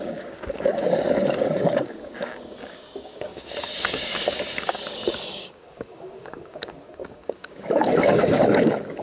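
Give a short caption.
Scuba diver breathing underwater through a regulator.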